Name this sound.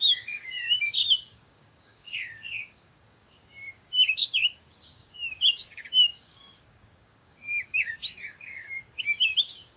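bird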